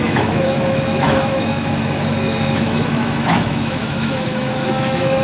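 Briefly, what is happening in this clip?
JCB backhoe loader's diesel engine running steadily as it demolishes brickwork, with a few sharp knocks of masonry.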